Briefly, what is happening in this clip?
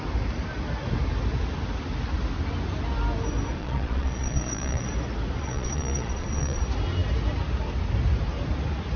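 Busy city street ambience: road traffic running steadily with a deep rumble, and passers-by talking in the background.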